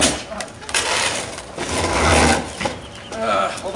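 Large plastic wheeled trash bin being handled and rolled over a concrete dock: a sharp knock about a second in, then a rumbling, scraping noise for about a second and a half.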